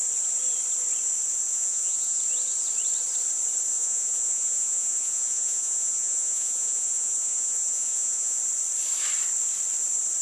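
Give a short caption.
A steady, high-pitched drone of insects in summer woods, unbroken throughout. A few faint clicks and rustles of the cable snare being handled sound beneath it.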